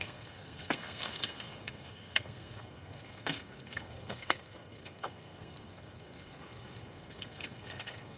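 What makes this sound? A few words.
insects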